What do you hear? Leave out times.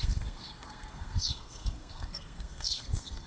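A bird chirping again and again in short high calls, over an uneven low rumble.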